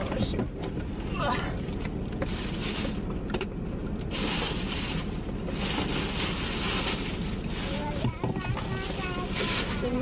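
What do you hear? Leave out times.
Rustling of plastic bags and wrappers, with occasional sharp clicks and knocks, as trash is gathered by hand from inside a car. A steady hiss runs underneath.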